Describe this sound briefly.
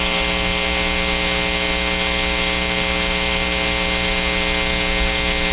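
Steady electrical hum from the nest camera's audio feed, a stack of constant tones, with an uneven low rumble underneath.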